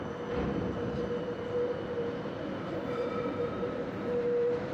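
Transtech Artic low-floor tram running past on street track, with a steady whine that swells and fades over the rolling noise and a short knock about half a second in.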